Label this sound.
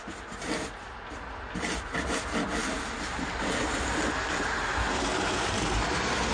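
snow shovel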